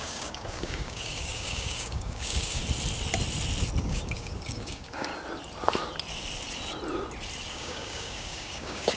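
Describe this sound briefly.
Aerosol can of Finish Line E-Shift groupset cleaner spraying through its straw onto a bike derailleur: several long hisses, each cut off abruptly, with a few faint clicks.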